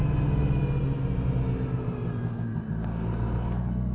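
Yamaha Inviter snowmobile's two-stroke engine running, a steady low hum; about three seconds in it eases off to a lower, steadier note as the sled slows.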